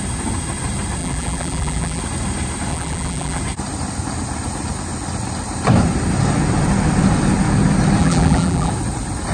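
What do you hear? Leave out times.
Tilt-tray tow truck's diesel engine running steadily.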